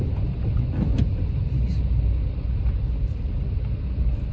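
Steady low rumble of a car's engine and road noise inside the cabin while driving, with a single sharp click about a second in.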